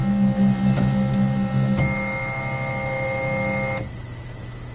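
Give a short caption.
MendelMax 1.5 3D printer's z-axis stepper motor turning its threaded rod as the z-axis homes: a steady pulsing motor hum.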